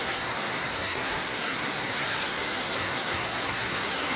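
Heavy rain mixed with hail pouring down, a steady dense hiss.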